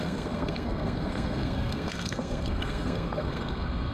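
Steady wind noise rumbling on the microphone, with a few faint clicks.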